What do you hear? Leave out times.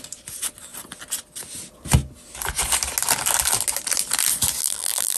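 The foil wrapper of a trading card pack being torn open and crinkled by hand. A few light ticks and a soft thump come first.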